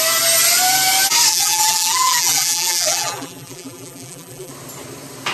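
TIG welding arc running with a wavering whine over a hiss, its pitch drifting up and down as the current is worked. Halfway through it gets louder, then falls in pitch and cuts off as the arc is shut down. A single sharp click follows near the end.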